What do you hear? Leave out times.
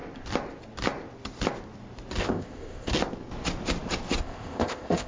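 Knife chopping on a cutting board.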